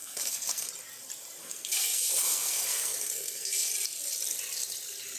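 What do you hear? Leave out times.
Kitchen tap running, its stream splashing onto a white plate held under it and into the sink while dishes are washed.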